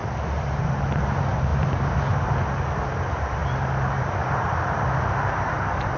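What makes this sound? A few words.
ambient noise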